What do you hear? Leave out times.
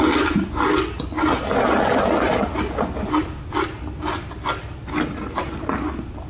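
Crunchy snack chips and puffs being bitten and chewed: a run of short crunches.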